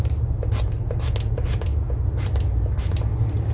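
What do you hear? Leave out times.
Oil sprayer spritzing cooking oil onto a raw slab of pork neck.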